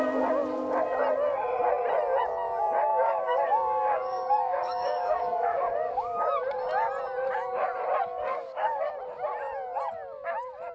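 A pack of sled dogs howling together, many long overlapping howls at different pitches, fading out near the end.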